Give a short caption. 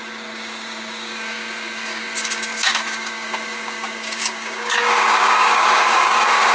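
Plywood being marked out with a metal square and pencil: scattered taps and clicks as the square is set down and shifted on the board.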